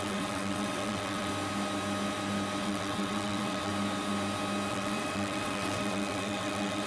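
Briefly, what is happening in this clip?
AdjustMate 100R peristaltic tubing pump running steadily, its small motor and rollers giving a constant hum as it pumps liquid through the tubing.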